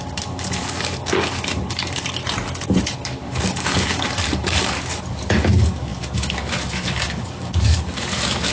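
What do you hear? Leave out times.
Plastic freezer bags and plastic film crinkling and rustling in irregular bursts as they are handled.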